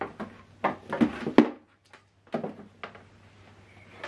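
Short knocks and clunks of a flat-screen TV and its cables being handled and shifted on a tabletop, the loudest about one and a half seconds in, with a brief silence near the middle.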